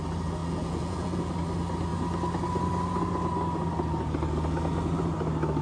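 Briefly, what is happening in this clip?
Caterpillar D6R XL crawler bulldozer passing close: its diesel engine runs steadily under load while the steel tracks clatter.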